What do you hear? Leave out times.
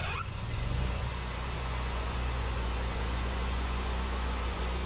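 Wood-Mizer LT40 Wide sawmill's engine running steadily between cuts as the sawhead travels back along the track.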